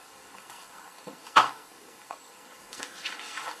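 A quiet room with a single sharp knock on a tabletop about one and a half seconds in, then soft paper rustling near the end as a sheet of paper is handled.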